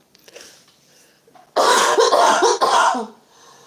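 A woman coughing: a fit of several coughs in quick succession starting about two seconds in, from a lingering cough.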